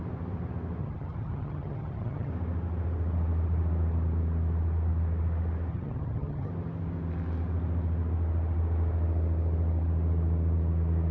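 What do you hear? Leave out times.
A steady low engine hum with a few even overtones, swelling and easing slightly in loudness, under a faint wash of distant outdoor noise.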